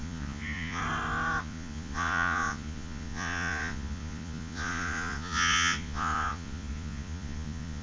Luttons, UK - Ploughing ... with corvids ...
Ploughing ... with bird calls from rook ... carrion crow ... corn bunting ... pheasant ... open lavalier mics clipped to hedgerow ... there had been a peregrine around earlier so the birds may have still been agitated ...